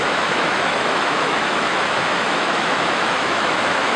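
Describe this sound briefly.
Shallow, rocky river rushing over stones and small cascades: a steady, even rush of water.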